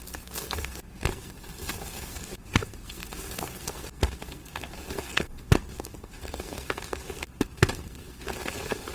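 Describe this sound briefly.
Hands squeezing and crushing blocks of gym chalk in a tray of loose chalk powder: dense crumbly crunching and crackling with sharp little snaps.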